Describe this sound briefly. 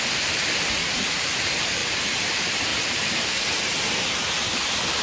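Waterfall rushing steadily: an unbroken, even hiss of falling water.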